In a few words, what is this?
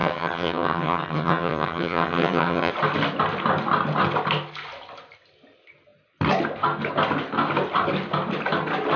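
plunger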